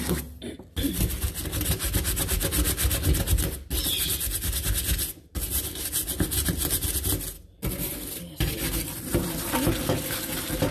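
Stiff plastic bristles of a hand dish brush scrubbing a soapy gas stovetop around a burner base: rapid back-and-forth scratchy strokes, broken by several brief pauses.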